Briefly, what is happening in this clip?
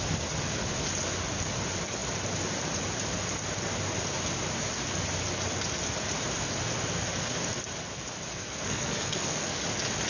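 Torrential hurricane rain pouring onto pavement and parked cars.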